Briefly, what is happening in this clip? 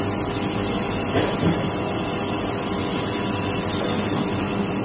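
Steady hiss of gas flowing from the nozzle of an automated fiber laser welding head as it welds a steel pipe joint.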